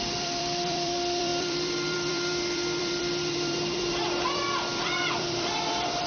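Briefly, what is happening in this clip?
CNC machining centre milling an aluminium cylinder head. A steady spindle tone runs over a hiss of cutting.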